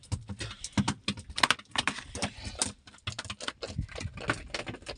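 Freshly caught fish flapping and thrashing on a wet boat deck: an irregular run of slaps, splatters and knocks, with a few louder slaps among them.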